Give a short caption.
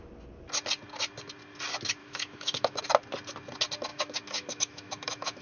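Steel V-notch trowel scraping thinset mortar across a wall, spreading and combing it into ridges.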